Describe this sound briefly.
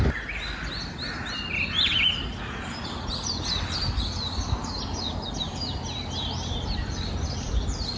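Small songbirds chirping and singing, a steady stream of short high calls and trills.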